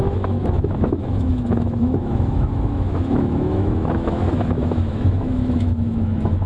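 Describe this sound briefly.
Chevrolet Corvette's V8 heard from inside the cabin under hard driving, its note rising and falling again and again as the car accelerates and lifts, over a steady low drone. A few sharp knocks are heard along the way.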